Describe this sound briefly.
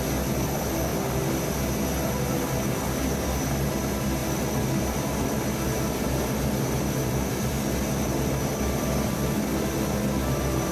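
De Havilland Canada DHC-6-300 Twin Otter's two turboprop engines and propellers running steadily while the aircraft taxis, heard from inside the cabin: a constant drone with a thin high whine over it.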